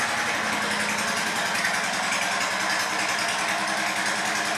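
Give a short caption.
2007 Suzuki Boulevard C90T's V-twin engine idling steadily through its aftermarket Cobra exhaust pipes, with an even run of firing pulses.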